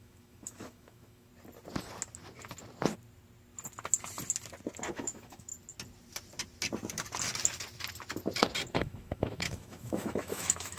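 Irregular light jingling and clicking, like a dog's collar tags, with scuffs. It is sparse at first and gets busier from about three and a half seconds in as the dog moves about, and it ends with the dog rushing in.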